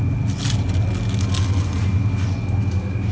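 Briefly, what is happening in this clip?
A few faint crinkles and rustles of a thin plastic bag wrapped over a jar lid as kabab mixture is pressed and handled in it, over a steady low hum.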